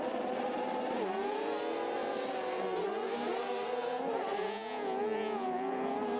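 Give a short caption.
Several crosskarts accelerating hard together from a standing start, their high-revving motorcycle engines overlapping.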